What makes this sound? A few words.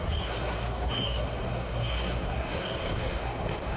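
bird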